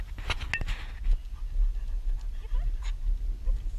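Dogs panting on a walk, with a few sharp metallic clinks of collar and harness hardware in the first second, over a steady low rumble.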